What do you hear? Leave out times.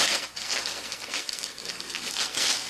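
Wrapping paper being torn and crumpled off a gift box by hand, in uneven rustling bursts.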